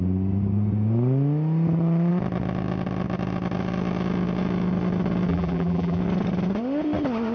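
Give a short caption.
Audi 2.2-litre turbocharged five-cylinder engines revving hard.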